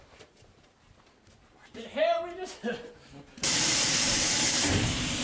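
A shower's water spray comes in suddenly about three and a half seconds in and runs as a loud, steady hiss, easing slightly after about a second.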